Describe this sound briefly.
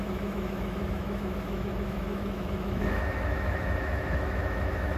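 Diesel locomotive (a JR Hokkaido DE15) with its engine running in a steady hum, along with train and rail noise.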